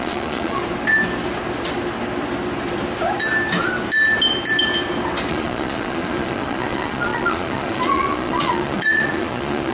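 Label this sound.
puppies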